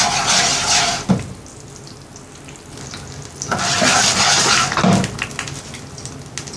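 Wooden spatula stirring jaggery as it melts in ghee in a non-stick pan, the bubbling syrup sizzling in two stretches with a faint bubbling between them. The spatula knocks sharply against the pan once, about five seconds in.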